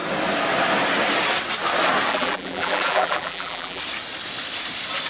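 Water jetting from a garden hose spray nozzle and spattering on a pickup truck's metal body panels and alloy wheel: a steady hiss that swells and dips as the jet moves over the surfaces.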